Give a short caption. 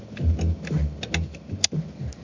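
Light clicks and small knocks from handling a network patch cable as it is plugged back into the switch.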